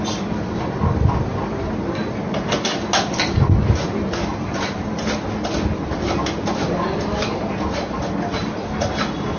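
Scattered light clicks and knocks of hand tools and metal parts being handled while the fan's stand is assembled, over a steady low hum.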